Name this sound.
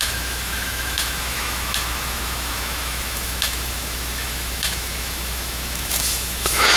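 computer mouse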